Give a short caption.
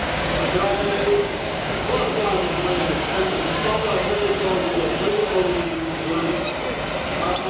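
People talking indistinctly in the background over a steady rushing noise.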